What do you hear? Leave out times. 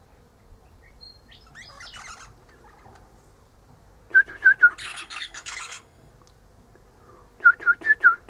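Eastern rosella calling.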